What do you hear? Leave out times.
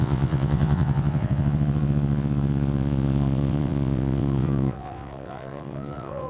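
Small motorcycle engine revved over and over, its pitch rising and falling again and again. It is loud and starts and stops abruptly.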